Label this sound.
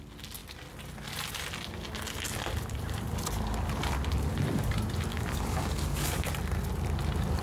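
wind noise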